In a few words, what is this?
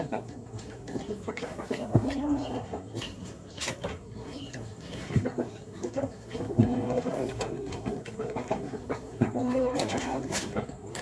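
chicken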